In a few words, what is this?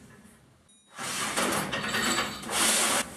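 sheet metal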